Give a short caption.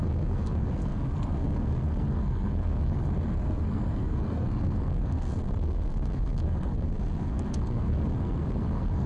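Steady road and engine noise of a moving car heard inside the cabin: a loud, even low rumble with no change in pace.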